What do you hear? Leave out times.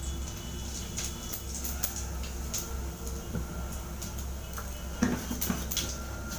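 Scattered clinks and knocks of kitchen utensils as a spice jar is handled over an aluminium kadai, over a steady low hum.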